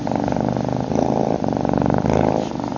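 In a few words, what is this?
kitten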